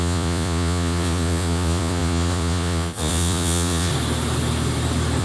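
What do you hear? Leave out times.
TIG welder at work while a steel shaft is built up with weld: a steady, loud hum and hiss from the welding machine and arc.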